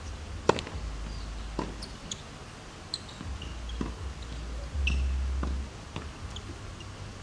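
Tennis ball struck by rackets in a rally on a hard court: the serve is hit a little under a second in, the loudest crack, followed by a string of fainter racket hits and ball bounces over the next several seconds.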